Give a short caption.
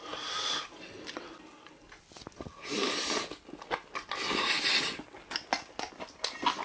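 Close-up eating sounds: chewing and mouth noises, with a wooden spoon scraping and clicking against a brass bowl of bibimbap.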